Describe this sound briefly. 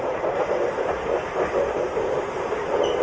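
Approaching diesel tourist train, its engine and wheels on the rails a steady, even rumble.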